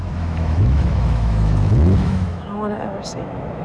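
A car engine revving, its pitch rising twice over the first two seconds before it dies away and a voice starts.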